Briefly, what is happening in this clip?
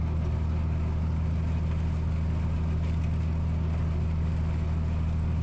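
Farm tractor engine running steadily while pulling a bush hog rotary mower through tall sickle pod weeds, a constant low hum.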